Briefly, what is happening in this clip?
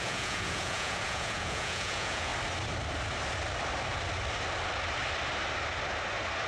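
Arriving Airbus A330-300 twin-jet passing close.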